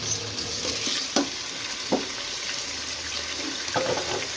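Chicken pieces sizzling as they fry in oil in a pot, being lightly browned, with a spatula clicking against the pot three times while they are turned.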